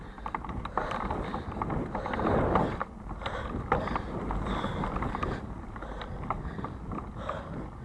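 Bicycle rolling over a rough, muddy dirt trail while being pulled, with irregular rattling and clicking from the bike and tyre noise on the dirt.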